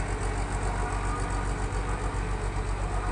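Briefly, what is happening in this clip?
Tata Hitachi excavator's diesel engine running steadily with a rapid low throb as the machine works its boom and swings a bucket of sand.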